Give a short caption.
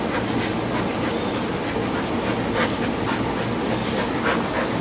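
An Old English Sheepdog and a chocolate Labrador Retriever play-wrestling on carpet: panting and scuffling, with many short scratchy clicks and rustles, over a steady low hum.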